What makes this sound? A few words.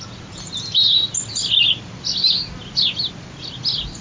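bird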